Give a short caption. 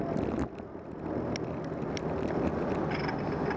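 City street traffic: vehicle engines running and passing, a steady low hum of motors with road noise and occasional clicks.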